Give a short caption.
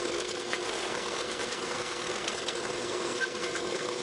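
Wood-Mizer LT50 band sawmill running with a steady engine hum.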